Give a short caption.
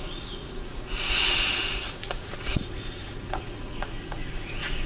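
Scattered clicks and taps of small parts and tools being handled and set down on a workbench.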